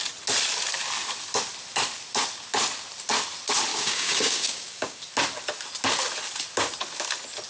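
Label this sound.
chopping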